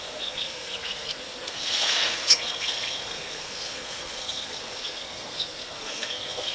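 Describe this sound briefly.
Many wild birds chirping and calling over one another: short, high chirps, some in quick trills, with a faint steady hum underneath.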